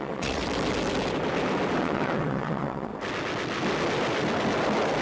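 Belt-fed machine guns firing continuously, a dense rattle of rapid shots that begins right at the start, its sharp top end easing off for about two seconds in the middle.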